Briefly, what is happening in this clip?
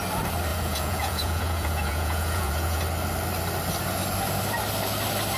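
Crawler bulldozer's diesel engine running as it pushes soil with its blade.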